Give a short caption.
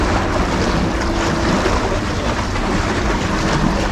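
Steady wind on the microphone over seawater washing against breakwater tetrapods, with a faint, steady low hum underneath.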